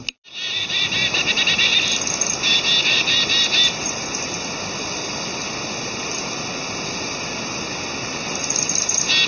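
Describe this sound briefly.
Small songbirds calling in the treetops: high, thin calls in short falling runs, repeated several times, over softer twittering.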